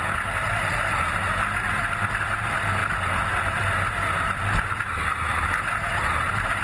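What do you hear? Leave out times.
Kyosho Blizzard SR RC snowcat's dual electric motors and gear drives running steadily as it crawls through snow, recorded up close from on board, with a faint whine that wavers in pitch as the speed changes.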